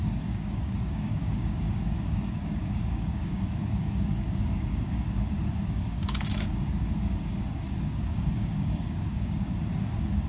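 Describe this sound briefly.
Steady low rumble of engine and air noise heard inside the cabin of a Boeing 777-300ER as it taxis, its GE90 engines at low thrust.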